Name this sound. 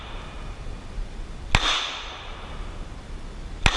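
gunshot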